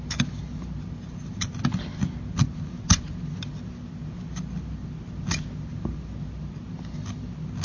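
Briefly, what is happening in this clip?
Ground-down file tip worked through the ring groove of a Jonsered 625 chainsaw piston.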